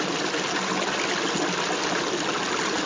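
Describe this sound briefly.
Small spring-fed creek flowing over rocks and around ice, a steady watery trickle and rush.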